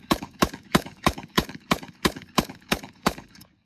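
Micro Draco AK-pattern pistol in 7.62×39 firing a steady string of about a dozen rapid semi-automatic shots, roughly three a second. The shooting stops shortly before the end.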